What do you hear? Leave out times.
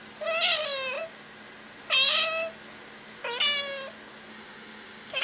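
A cat meowing over and over.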